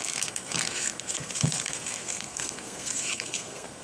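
Cellophane craft packaging crinkling in short, scattered crackles as hands handle small stick-on embellishments.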